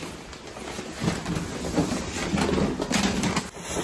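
Rustling and handling noise as a door is opened and paper and plastic shopping bags are moved about, with a sharp knock about three seconds in.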